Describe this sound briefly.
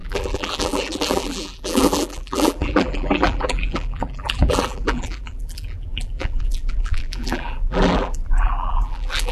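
Close-miked eating of spicy noodles.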